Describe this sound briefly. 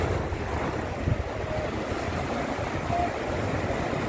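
Small ocean waves breaking and washing over the shallows as steady surf noise.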